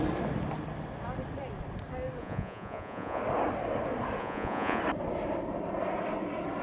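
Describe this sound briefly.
Jet fighter's turbojet engine running loud during a display flypast, with a swishing sound that sweeps up and down in pitch as the aircraft passes and turns overhead.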